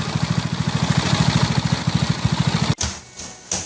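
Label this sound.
lawn mower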